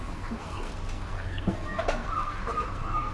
PORT DE PECHE AU REPOS Gamle Sørvågen, Sørvågen, Norvège - MOUETTES ET CLAPOTIS PORT DE PECHE
MOUETTES ET CLAPOTIS dans le port de Reine. Il est midi et tout est calme, pêcheurs, touristes et circulation.
Original record MixPré6II + DPA 4041 dans Cinela PIA2
Nordland, Norge, 18 August 2021